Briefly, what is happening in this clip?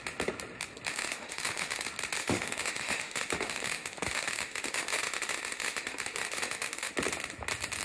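New Year's fireworks and firecrackers going off.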